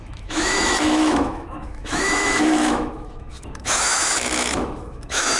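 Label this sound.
cordless drill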